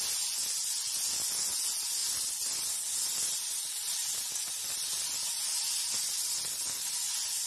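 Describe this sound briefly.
Chopped tomatoes and sliced onions frying in hot oil in a kadhai, stirred with a metal spatula.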